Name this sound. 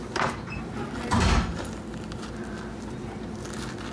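water tap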